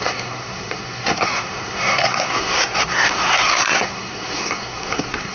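Crinkling and rustling of packaging as a sheet of foam wrap is peeled back off a belt in its box. A few scattered clicks come first, then a denser crinkle that is loudest about three and a half seconds in and stops soon after.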